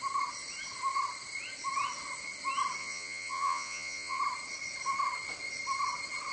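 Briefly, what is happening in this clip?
Jungle owlet giving a long, even series of short hoots.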